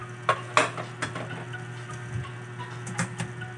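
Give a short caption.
Pot of spinach and tofu soup boiling on a stove, with scattered small bubbling pops and clicks over a steady low hum.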